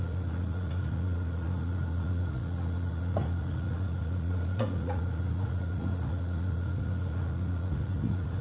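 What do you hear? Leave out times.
Steady low hum with a few short, light clicks or clinks.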